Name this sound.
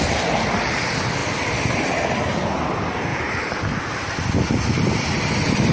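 wind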